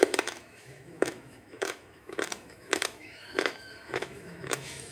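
A slate pencil bitten off between the teeth with a quick cluster of sharp cracks, then chewed with single dry crunches about every half second.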